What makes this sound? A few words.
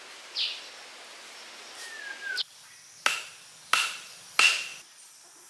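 hammering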